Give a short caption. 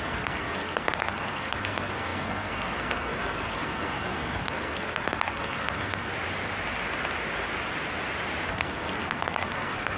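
Steady rain hiss.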